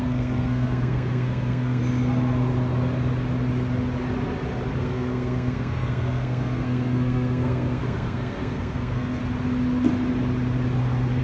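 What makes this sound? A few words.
hum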